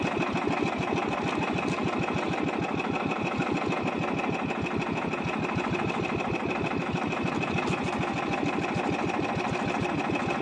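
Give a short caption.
Small engine of an outrigger fishing boat running steadily at an even speed, a fast regular putter.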